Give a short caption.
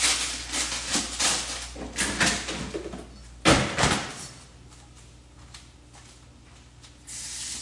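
Someone rummaging through kitchen cupboards or drawers.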